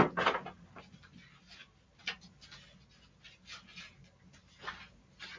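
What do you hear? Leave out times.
Household items being handled and moved about.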